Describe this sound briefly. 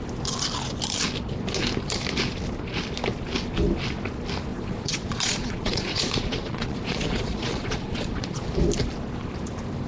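A person chewing Lay's potato chips close to a microphone: irregular crisp crunches throughout, with a few louder bites.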